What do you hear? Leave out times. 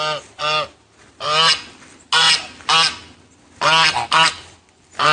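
Domestic geese honking: about a dozen short honks, many in quick pairs, with brief gaps between.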